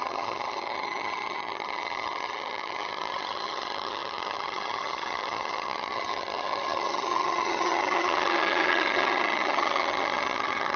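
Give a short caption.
Solar-powered electric motor driving a tubewell water pump through a belt and pulley, running with a steady whirring hum.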